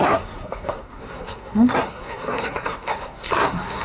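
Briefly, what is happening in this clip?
Plastic trash bags and cardboard crinkling and rustling as a dumpster's contents are shifted by hand, with a few sharp knocks scattered through.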